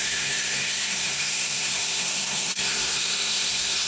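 Belt grinder running with a steel knife blade, forged from old bearing steel, held in a bevel jig against the abrasive belt at the contact wheel: a steady grinding hiss over the motor's low hum. It dips very briefly about two-thirds of the way through.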